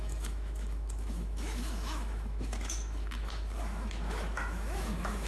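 Zipper on the main compartment of a polyester duffel bag being pulled open by hand, a run of short raspy zip strokes with clicks of the slider and fabric handling. A steady low hum runs underneath.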